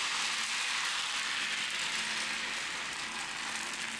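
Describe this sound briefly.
Rice batter sizzling in a hot, oiled appam pan, a steady hiss that slowly fades as the pan is swirled to spread the appam.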